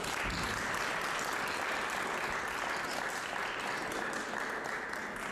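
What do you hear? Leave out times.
A small congregation applauding.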